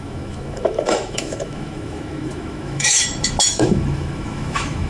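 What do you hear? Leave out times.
A blender's plastic grinding jar and containers being handled on a countertop: the jar lifted off the motor base and set down.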